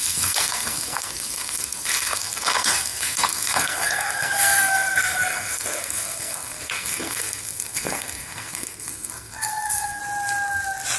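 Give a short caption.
Fat sizzling and crackling as it drips onto hot charcoal under a roasting duck and meat skewers, with scattered small clicks.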